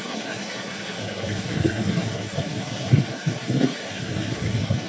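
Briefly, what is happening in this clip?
A wooden spatula stirring lentils, dried red chillies and curry leaves as they dry-roast in a nonstick pan. An uneven low rumble swells and fades over a steady hiss.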